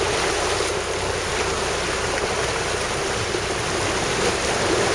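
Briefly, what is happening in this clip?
A Land Rover Freelander 2 wading through a long flooded track, water rushing and splashing steadily against its body, with a low engine hum underneath.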